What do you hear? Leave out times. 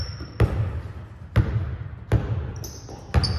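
Basketball being dribbled on a hardwood gym floor.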